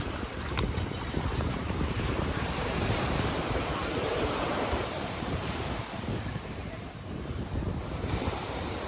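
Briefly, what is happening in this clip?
Surf washing up on a sandy beach, mixed with wind buffeting the microphone in a rough low rumble.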